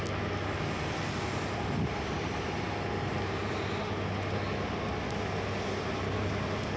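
Ferry's engines droning steadily, a constant low hum under a broad rushing noise, with one short knock about two seconds in.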